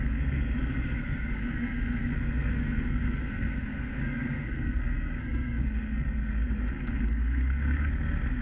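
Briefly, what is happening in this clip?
Valtra N101 tractor's four-cylinder diesel engine running steadily under a snow-plowing load, heard from inside the cab.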